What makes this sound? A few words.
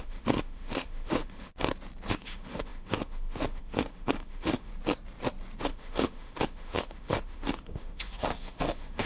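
ice chewing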